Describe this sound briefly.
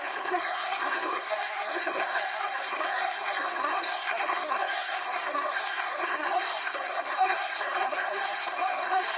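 1950s Lister diesel engine being cranked over by its starter.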